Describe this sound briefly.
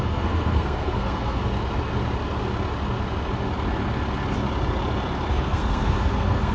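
Fire engine's diesel engine running steadily with a low hum.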